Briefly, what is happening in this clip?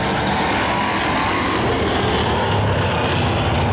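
A field of Bomber-class stock cars racing on an oval track, engines running hard and loud, with engine notes rising and falling as the cars go by.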